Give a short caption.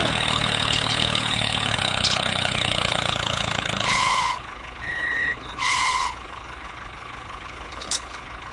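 Tractor engine running steadily.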